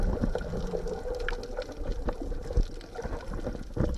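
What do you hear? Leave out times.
Underwater sound while snorkeling: a muffled rush of moving water with many scattered sharp clicks.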